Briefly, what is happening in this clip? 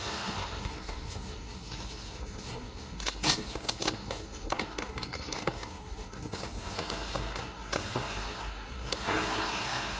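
Fabric rustling and crinkling as a plaid cloth front basket bag with a wire rim is handled and fitted to bike handlebars, with scattered sharp clicks from its frame and fastenings.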